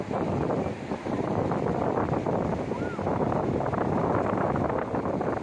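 Steady wind noise on the microphone over breaking surf, with the voices of many beachgoers talking in the background.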